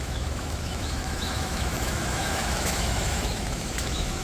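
Rain falling on a city street: a steady hiss over a low traffic rumble, with a few sharp ticks.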